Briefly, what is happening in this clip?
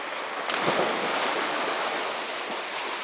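Splashing and rushing water of a fast stream as a swimmer climbs out.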